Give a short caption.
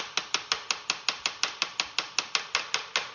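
A plastic measuring cup knocked rapidly against the rim of a metal tray to shake out thick hair conditioner that sticks in it.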